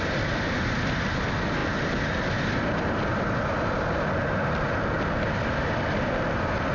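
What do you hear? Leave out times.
Subaru BRZ driving at speed: steady road, tyre and engine noise with no changes in pitch or level.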